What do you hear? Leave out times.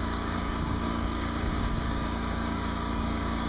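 Gasoline engine of a portable band sawmill idling.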